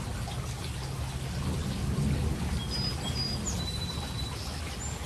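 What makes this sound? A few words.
thunderstorm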